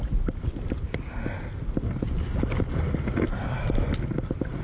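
Wind rumbling on the microphone over water lapping around a float tube, with scattered small ticks and splashes.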